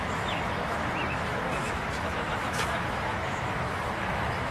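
Steady outdoor background noise at a soccer field, mostly a low rumble, with a few faint, short high chirps scattered through it.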